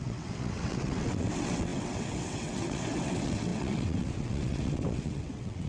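Heavy surf crashing against a stone seawall, a big wave breaking and sending spray high over the top, with wind buffeting the microphone.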